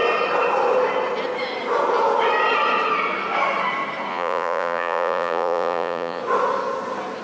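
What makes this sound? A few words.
dog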